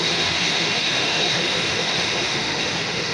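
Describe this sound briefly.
Sawmill band saw cutting lengthwise through a teak log: a loud, steady noise of the blade in the wood.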